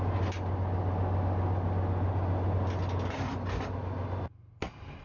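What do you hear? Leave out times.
Tracked self-propelled howitzer firing.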